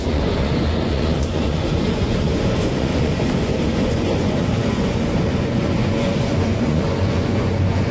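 Diesel-electric freight train passing close by, with a steady rumble of locomotives and then container flatcars rolling over the rails. Faint clicks come about every second and a half during the first half.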